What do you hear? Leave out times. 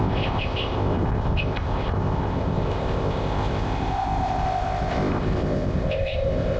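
Vehicle driving, with a dense, steady rush of engine, road and wind noise.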